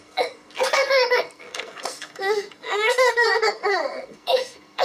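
A nine-and-a-half-month-old baby laughing in repeated short, high-pitched bursts of giggles.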